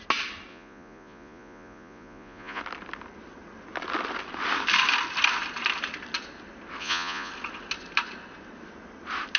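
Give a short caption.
A wooden board rammed down into the soil at the foot of a metal fence post to tamp it.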